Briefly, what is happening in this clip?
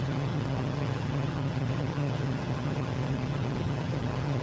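Steady machine hum from an electric motor or fan, running evenly without changing speed, with a few faint ticks.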